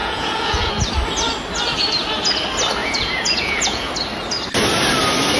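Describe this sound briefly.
Small birds calling repeatedly with short, high, downward-sweeping chirps over the steady hiss of a flowing river.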